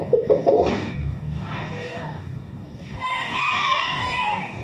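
Rooster crowing once, about three seconds in, in a single call of about a second and a half. A few quick, short clucks come in the first second.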